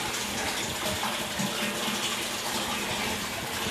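Aquarium water and air bubbles: a steady rushing, bubbling noise from the tank's circulation and air curtain, with a low steady hum underneath.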